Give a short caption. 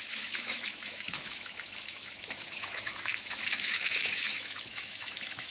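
Water from a pump-fed hose spraying into a sheep's thick wool and splashing and dribbling off it.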